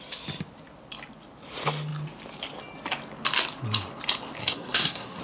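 People eating rice, with chewing and lip-smacking mouth sounds and small clicks of food being handled. Two brief hums are heard, one about two seconds in and a falling one about a second later.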